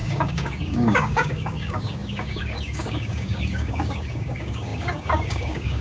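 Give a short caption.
A flock of kampung (Indonesian village) chickens calling in the coop: many short clucks and chirps overlapping.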